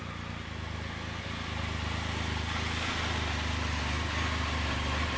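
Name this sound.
motorcycle engine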